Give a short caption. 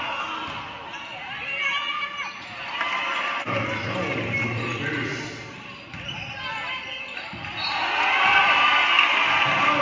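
Basketball game sounds in a gym: a ball bouncing on the hardwood court with players and spectators calling out in the background.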